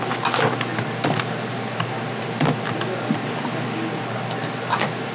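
Computer keyboard keys pressed in a few scattered clicks while a number is entered, over a faint low hum.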